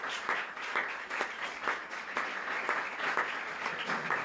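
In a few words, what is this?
applause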